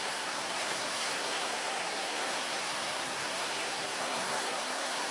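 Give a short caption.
Floodwater rushing and churning through breaches in an earthen road causeway, a steady, unbroken rush.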